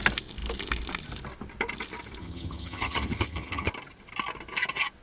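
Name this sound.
pouring water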